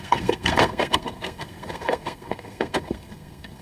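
Plastic fuel injector cover being set back in place over the engine: irregular light clicks and knocks of plastic as it is shifted and pressed down, bunched in the first second, then a few scattered ones.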